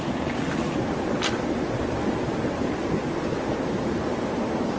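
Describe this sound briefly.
Steady, even rushing noise of outdoor ambience, broad like running water or wind, with three sharp snaps spread through it.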